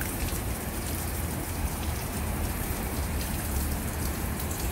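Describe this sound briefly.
A thin trickle of water falling from a drainpipe into a shallow pool, a steady patter of small splashes, with a low rumble underneath.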